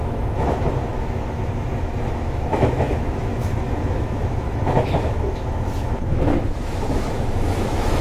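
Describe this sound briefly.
Tobu 60000 series electric train running steadily, heard from inside the car: a continuous rumble of wheels on rail, with short clicks from rail joints here and there.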